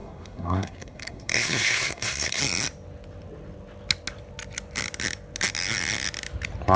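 Small round baitcasting fishing reel ratcheting: two dense bursts of rapid clicking, one about a second and a half long and a shorter one later, with scattered single clicks between them as its side-plate lever is worked. The lever has lost its retaining screw, but its switching function still works.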